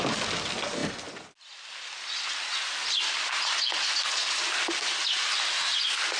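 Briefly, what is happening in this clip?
Rain falling.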